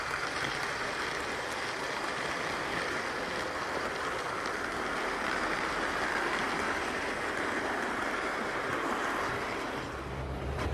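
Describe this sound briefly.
OO gauge model train with Pullman coaches running past on the layout track: a steady rushing rattle of wheels on rail.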